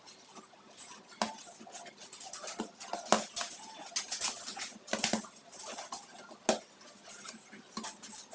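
Hands rounding small balls of bread dough on a granite countertop: soft, irregular taps and scuffs, with a few sharper taps.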